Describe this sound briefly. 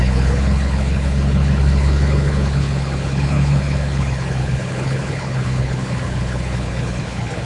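Heavy vehicle's engine heard from inside its cab, running low and steady while creeping in stop-and-go traffic. Its pitch rises and falls several times as it pulls forward and eases off.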